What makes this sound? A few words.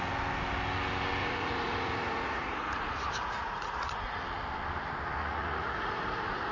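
aircraft engine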